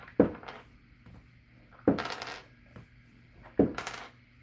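Three sharp knocks about a second and a half apart, with brief clatter: a small ball bouncing on a hard floor and goat knucklebones being scooped up in a game of jacks.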